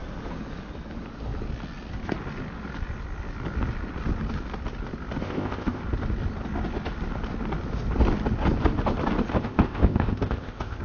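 Mountain bike riding down a rough trail: steady tyre noise on dirt, with dense rattles and knocks from the bike over roots and bumps that grow louder about eight seconds in.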